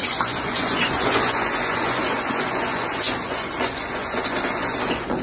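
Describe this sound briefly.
A shower running behind a shower curtain.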